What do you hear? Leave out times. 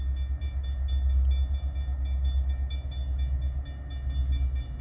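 Grade-crossing warning bells ringing rapidly over the low diesel rumble of an approaching train's SD70 locomotives.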